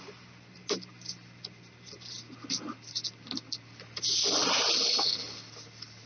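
Hands working a rope: small clicks and light rustles, then about a second of rasping rustle as a doubled cord is drawn through the lay of a thick natural-fibre rope for worming.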